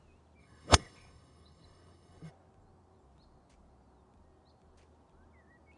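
A golf club striking a ball on a full swing: one sharp crack about half a second in. Small birds chirp faintly in the background.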